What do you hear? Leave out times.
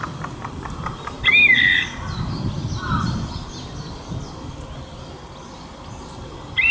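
Chinese bamboo partridge calling loudly.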